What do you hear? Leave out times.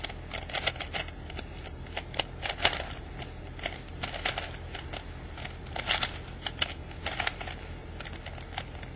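Plastic layers of a 4x4x4 Rubik's Revenge cube turning through an algorithm, irregular clicks and clacks over a steady low hum.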